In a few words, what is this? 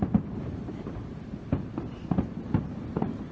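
fireworks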